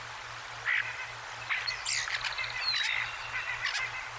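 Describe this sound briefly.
Wild songbirds calling.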